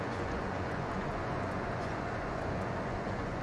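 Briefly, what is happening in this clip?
O scale model freight train rolling past on its track: a steady running rumble of metal wheels on rail.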